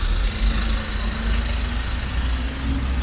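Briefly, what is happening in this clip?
City road traffic on a rainy street: a motor vehicle's engine running close by.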